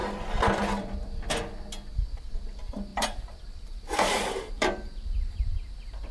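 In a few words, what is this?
handling noise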